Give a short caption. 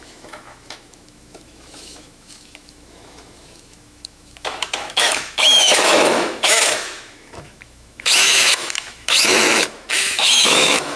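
DeWalt cordless drill driving pocket screws into a wooden assembly.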